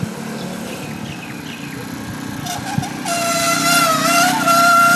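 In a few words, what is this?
motorised bicycle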